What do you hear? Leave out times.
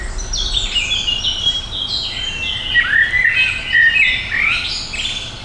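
Woodland songbirds singing, with several birds' quick chirps and whistled phrases overlapping throughout.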